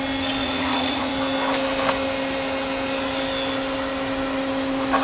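Steady electrical hum from the amplifier test bench, a low tone with a fainter one an octave above, with a few faint clicks as RCA cables are handled.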